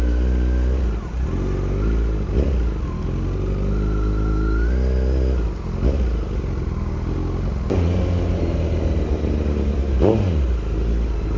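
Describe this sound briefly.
Kawasaki Z900's inline-four engine running under the rider at low speed, its note rising and falling with the throttle.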